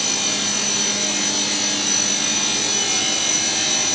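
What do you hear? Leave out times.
WPC foam board co-extrusion line running.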